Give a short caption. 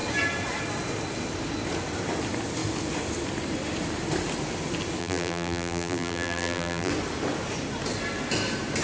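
A Hong Kong tram running along its street tracks close by, over the steady chatter of a busy street-market crowd.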